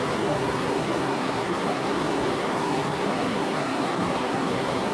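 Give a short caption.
Waterfall recording: a steady, unbroken rush of falling water.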